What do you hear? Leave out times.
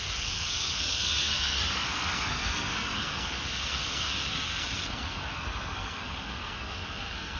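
Steady outdoor street ambience: a low hum of traffic with a hiss of wind noise over it, its tone changing abruptly a few times.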